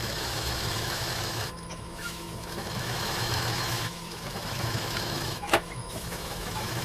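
Domestic sewing machine running steadily as it stitches fabric, with two short pauses while the work is turned and a single sharp click about five seconds in.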